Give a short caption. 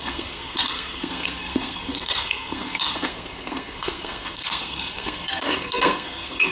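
Metal spoons and forks clinking and scraping against ceramic rice bowls and a plate as people eat.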